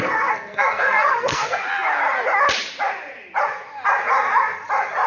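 Young German Shepherd barking and yipping rapidly and excitedly, in high-pitched calls, as it lunges on the leash at a decoy during protection training. Two sharp cracks come about a second apart, near the middle.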